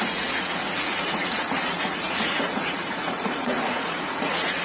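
Thick fig and sugar mixture sizzling and bubbling in a frying pan as it is stirred with a wooden spoon, with a few light clicks of the spoon. The mixture is nearly done, cooking down its last minute or two.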